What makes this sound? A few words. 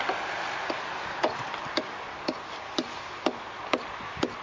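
lever tool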